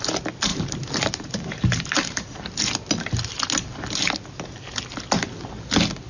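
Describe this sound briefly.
A hand presses and squishes crunchy slime, clear slime packed with purple chunks, in a bowl. It gives a dense, uneven run of crackles, pops and crunches.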